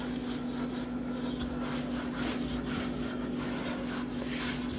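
Wooden rolling pin rolling back and forth over puff pastry dough on a floured wooden board, making repeated rubbing strokes. A steady low hum runs underneath.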